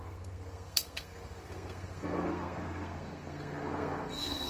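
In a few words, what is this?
drill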